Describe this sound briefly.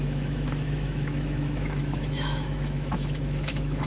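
Steady low hum of a car's engine idling, heard from inside the cabin, with a few faint clicks and taps.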